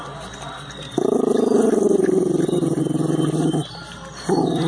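Puppy growling over a bowl of ice: one long growl of about two and a half seconds, then a second growl near the end that falls in pitch.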